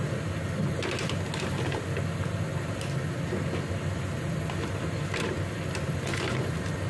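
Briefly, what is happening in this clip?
Chicken pieces frying in bubbling sauce in a wok, with a steady sizzle over a low hum.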